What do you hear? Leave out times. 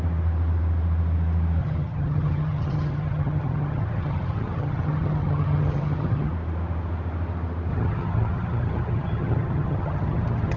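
A steady low engine hum with a few even overtones, swelling and easing slightly in loudness, under a faint wash of distant outdoor noise.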